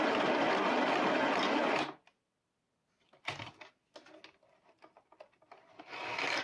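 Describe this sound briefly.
Compact electric sewing machine (FHSM-505B) running steadily, stitching through fabric.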